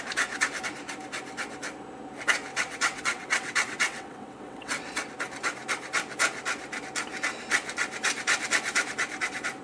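Lemon rind being zested on a fine handheld rasp grater: quick scraping strokes, about four a second, with two short pauses.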